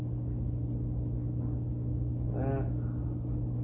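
Steady low hum of a running laundry machine, with a short murmur from a man's voice about two and a half seconds in.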